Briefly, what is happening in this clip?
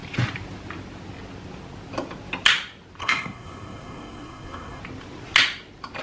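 A hurricane lantern being handled: about a dozen sharp metallic clicks and clinks, scattered and uneven.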